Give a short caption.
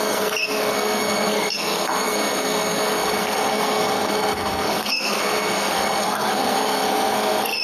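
Induction brazing heater running steadily: a constant electrical hum and whine with several steady tones, broken now and then by very brief cut-outs with a small chirp, while it heats the copper pipe joint inside its coil.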